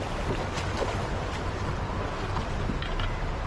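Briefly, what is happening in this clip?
Shallow, fast-flowing river water rushing over stones in a steady rush, with a few faint short knocks or splashes.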